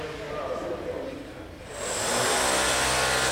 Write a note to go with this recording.
People talking. The sound of a drill creates a low-fi soundscape.